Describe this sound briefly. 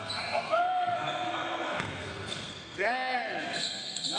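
Basketball game in a gym: the ball bouncing on the hardwood court, sneakers squeaking sharply on the floor, and players calling out, all echoing in the large hall.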